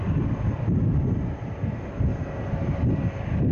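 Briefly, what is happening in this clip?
Airliner passing with its engines running: a steady high whine over a loud rushing noise. Gusts of wind buffet the microphone.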